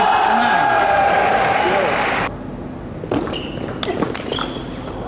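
A drawn-out shout from a table tennis player over crowd noise, cut off abruptly about two and a half seconds in. Then come a few sharp clicks of a table tennis ball on bat and table.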